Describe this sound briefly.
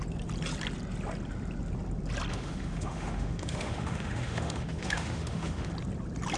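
Boots crunching and scraping over wet stones, brick rubble and broken glass set in mud, in irregular steps. A steady low rumble runs underneath.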